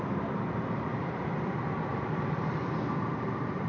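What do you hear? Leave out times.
Steady roar of traffic on a multi-lane city avenue: the engines and tyres of a continuous flow of vehicles.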